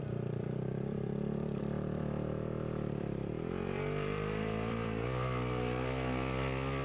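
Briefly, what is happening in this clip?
Motorcycle engine pulling hard up a steep hill under load.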